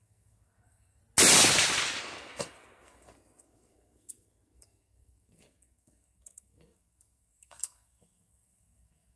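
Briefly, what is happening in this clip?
Two rifle shots from a DPMS Oracle Panther AR-15 in .223, firing 55-grain full metal jacket rounds.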